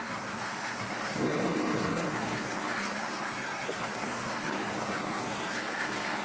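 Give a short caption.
Shallow mountain stream rushing steadily over pebbles.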